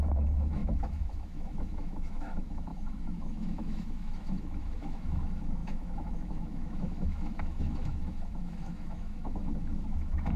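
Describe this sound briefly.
Wind buffeting the microphone over steady sea and boat noise, a low rumble throughout.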